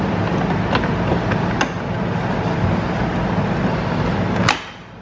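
Plastic clicks as the pull-handle trim of a BMW E90 rear door panel is pressed into place, a few light clicks and then one loud sharp snap about four seconds in as it clicks in. A steady low hum runs underneath and stops at the snap.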